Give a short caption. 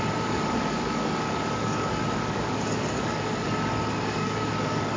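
Asphalt cold milling machine working: a steady, loud diesel engine hum mixed with the grinding rumble of the cutting drum chewing up pavement.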